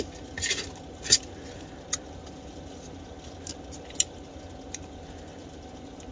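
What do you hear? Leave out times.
Scattered soft clicks and ticks of a five-week-old red squirrel kit feeding from a syringe nipple, over a steady low hum.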